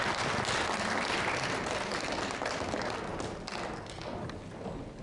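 Audience applauding, dying away over the last couple of seconds, with a few knocks on the stage as it fades.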